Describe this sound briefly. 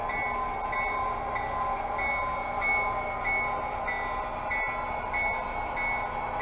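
Sound-equipped HO scale Athearn Erie Lackawanna SDP45 model diesel locomotive running on DC power.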